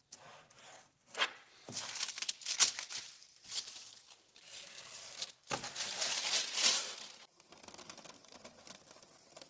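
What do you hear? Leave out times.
A large sheet of thin paper rustling and crinkling in irregular bursts as it is handled, smoothed and pressed over a wooden frame for tracing, with one sharp tap a little before the three-quarter mark.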